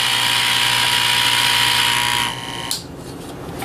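Comgrow Z1 air assist pump running with a steady hum and hiss. The sound falls away about two and a half seconds in, followed by a single click.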